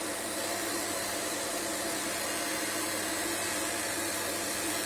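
Small electric dog-grooming clippers running with a steady buzz while trimming the hair on a dog's foot, over a steady hiss.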